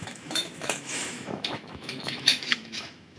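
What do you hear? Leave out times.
Hands handling a metal ophthalmoscope handle and its rechargeable battery pack over a plastic case.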